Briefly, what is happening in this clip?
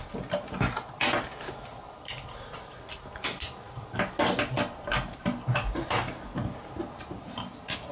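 Plastic K'nex construction pieces clicking and snapping as they are fitted together by hand, with light knocks of parts on a wooden tabletop. The clicks come irregularly, with three sharper snaps.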